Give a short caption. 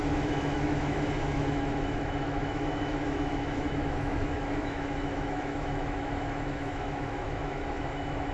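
Seibu 2000 series electric commuter train running, heard from inside the car.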